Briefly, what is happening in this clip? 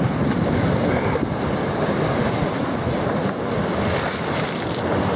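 Big wind-driven lake waves surging and breaking against a concrete seawall, with spray washing over, a loud steady rush of water throughout.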